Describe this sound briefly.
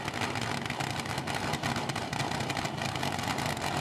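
Supercharged nitromethane-burning engine of a front-engine AA/FD top fuel dragster idling loud and uneven on the starting line.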